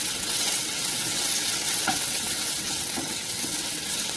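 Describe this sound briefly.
Diced potatoes sizzling as they fry in a skillet, with a spoon stirring and scraping them around the pan.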